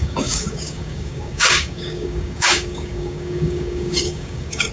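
Drywall broad knife scraping and smoothing wet joint compound over a patch, feathering the edges: a few short, faint scraping strokes about a second apart.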